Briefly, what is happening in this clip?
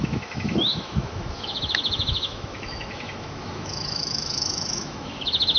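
European greenfinch singing.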